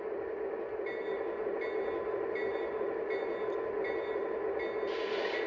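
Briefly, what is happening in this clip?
Lionel Legacy ALCO PA model diesel's onboard sound system playing the prime mover running as the units pull away, with the model's wheels on the track.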